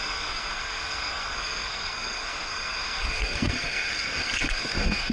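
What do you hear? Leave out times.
Steady rumble and hiss of a fishing boat under way at sea, with a thin steady high tone.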